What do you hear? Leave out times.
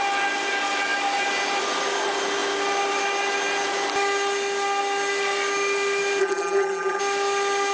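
Multi-spindle four-axis CNC wood carving machine running: its router spindles give a steady, unbroken whine while the bits cut wood.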